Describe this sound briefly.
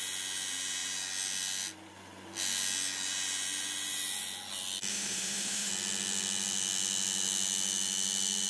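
Electric motor and belt-driven sanding drum of a CNC profile sander running steadily, a hum with a high abrasive hiss as the drum works along an aluminium extrusion.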